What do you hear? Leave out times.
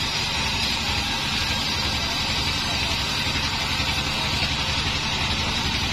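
Homemade band sawmill running, its band-saw blade cutting lengthwise through a log. The blade makes a steady sawing hiss over the low, even drone of the machine's drive.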